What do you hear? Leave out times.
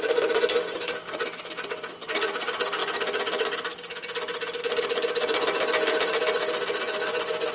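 DeWalt scroll saw running with its blade sawing steadily through a small piece of thin wood.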